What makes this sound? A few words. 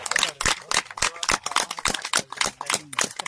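applause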